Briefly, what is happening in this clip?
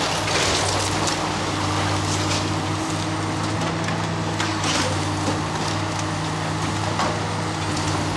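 A tracked excavator's diesel engine runs steadily under load while it tears into a brick and timber building, with continuous crunching, cracking wood and falling masonry.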